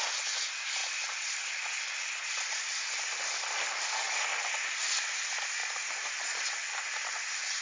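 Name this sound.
firework fountain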